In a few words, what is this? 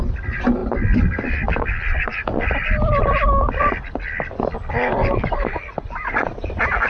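duck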